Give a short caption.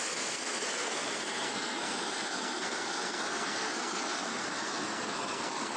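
Muddy floodwater from an overflowing dam rushing over rocks in a small creek cascade.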